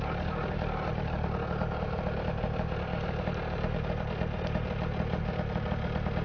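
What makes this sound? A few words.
paramotor engine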